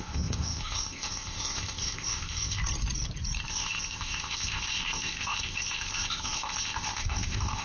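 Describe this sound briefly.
Ground coffee tipped from a glass jar into a paper filter.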